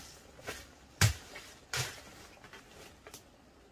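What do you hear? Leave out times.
Twigs and brush cracking and rustling as a person pushes and works through dense jungle undergrowth.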